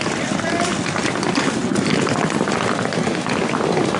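Indistinct chatter of a crowd of people, with scattered light clicks and knocks.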